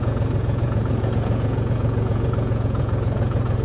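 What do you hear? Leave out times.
A farm tractor's diesel engine runs steadily with a fast, even low chugging as the tractor drives along.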